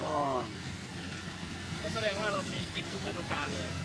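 Voices talking over the steady low hum of an idling engine.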